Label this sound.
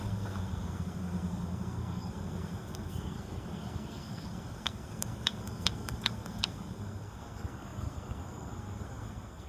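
wood handling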